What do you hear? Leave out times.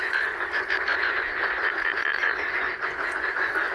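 A dense chorus of frogs croaking, many rapid calls overlapping in a steady din.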